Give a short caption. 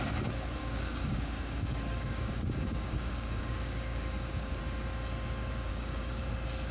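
Fire engine's engine running steadily with a low rumble, with a few short knocks over it.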